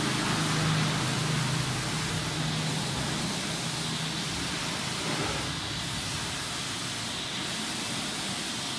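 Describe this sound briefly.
Steady background noise hiss with a faint low rumble that comes and goes.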